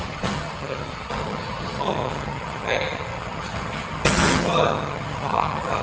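Knee strikes landing on leather Thai pads: two sharp slaps at the start and a heavier, louder pad strike a little after four seconds, with short vocal sounds in between.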